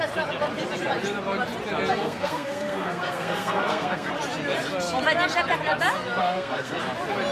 Super Fourchette, Rue des Hirondelles, Bruxelles, Belgique - Conversations in the street before a concert
Tech Note : Sony PCM-D100 internal microphones, XY position.